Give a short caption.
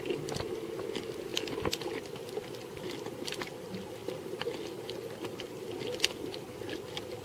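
Underwater sound on a coral reef: scattered, irregular sharp clicks and crackles over a steady muffled hiss.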